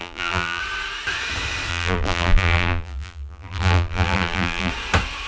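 Cordless drill backing screws out of a wooden form frame, its motor whining in short runs, with a loud heavy clunk about two seconds in and a run of wooden knocks near the end.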